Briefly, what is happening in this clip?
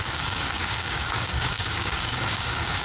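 Sliced onions sizzling in hot oil in a steel pan, a steady high hiss.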